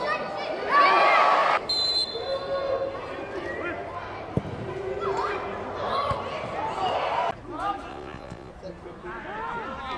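Football match sound: players calling and shouting on the pitch, loudest in a shout about half a second in, with a single sharp thud of a ball being kicked near the middle.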